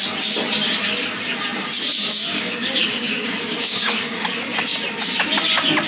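Indian ringneck parakeet nibbling at a finger: short, breathy high squeaks, then a run of small beak clicks in the second half.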